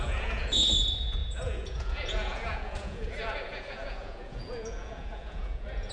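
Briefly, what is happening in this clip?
Basketball game in a gymnasium: a ball bouncing on the hardwood court amid players' movement, with spectators' voices and shouts echoing through the large hall.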